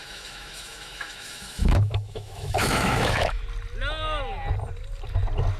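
A bathroom sink tap running steadily. About two seconds in comes a loud thump, then a second-long loud rush of noise, followed by drawn-out voices rising and falling in pitch.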